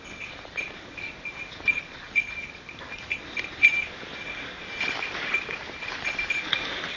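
A hunting dog's collar bell tinkling at one high pitch in short, irregular jingles as the dog works the undergrowth, with footsteps crunching in dry leaves about midway.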